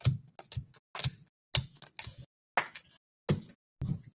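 Stiff chrome Panini Prizm trading cards being handled and flipped through by hand: a dozen or so irregular sharp clicks and snaps as cards are slid off the stack and set down.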